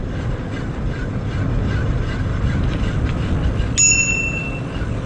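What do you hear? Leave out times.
Steady low rumble of wind and tyres as a bicycle rolls down a tarmac path.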